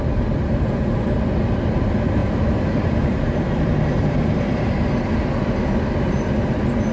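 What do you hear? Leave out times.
Steady low road and engine noise heard inside a car creeping along in slow traffic.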